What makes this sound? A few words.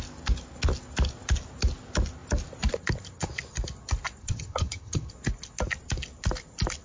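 kitchen utensil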